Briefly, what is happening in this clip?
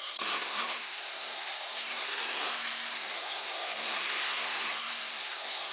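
Electric angle grinder grinding a steel knife blade, throwing sparks. The motor whine wavers up and down in pitch as the disc is pressed and eased along the metal.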